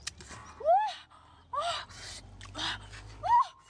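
A woman gasping and giving short wordless cries of surprise: breathy intakes of breath and three brief rising-and-falling "oh" sounds.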